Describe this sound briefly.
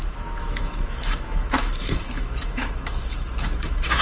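Metal fork clicking and scraping on a ceramic plate while eating french fries.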